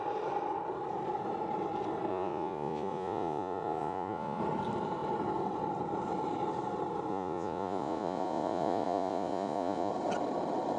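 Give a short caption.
Burner of a small metal-melting furnace running steadily, a constant rushing noise as it heats a crucible of aluminum to melting.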